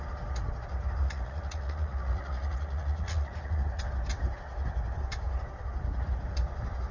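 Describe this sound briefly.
Union Pacific diesel freight locomotives rolling slowly past with a steady low rumble. Sharp clicks come at irregular moments throughout.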